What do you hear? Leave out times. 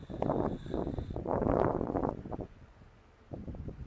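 Wind buffeting the microphone in rough gusts.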